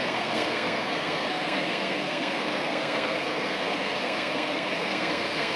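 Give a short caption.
Carriage-type multi-blade saw machine running steadily.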